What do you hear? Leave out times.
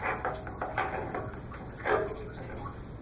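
Hands working parts of a mill-drill head: scattered light clicks and rattles.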